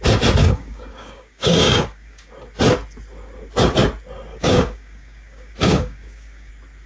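A person blowing short, sharp puffs of breath, about six in a row a second or so apart, to clear loose styrofoam crumbs off a resin statue piece.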